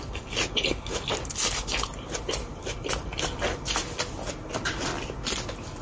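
A person chewing a mouthful of salad close to the microphone, with many small irregular crunches and wet clicks.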